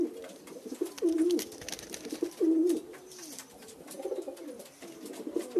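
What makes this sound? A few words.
pigeon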